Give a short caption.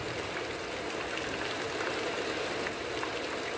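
Heavy rain falling steadily: a dense, even hiss that dips briefly in level a few times.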